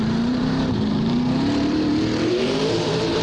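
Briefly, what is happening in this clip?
Mega truck engine running at high revs.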